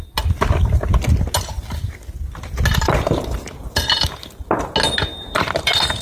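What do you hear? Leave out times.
Irregular knocks and clinks of hard objects being handled and struck together, a few of them ringing briefly.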